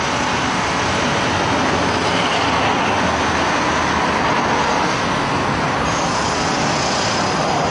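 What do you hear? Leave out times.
City street traffic: a steady wash of cars on the road.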